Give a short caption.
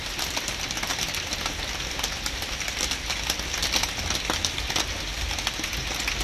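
Light rain falling steadily.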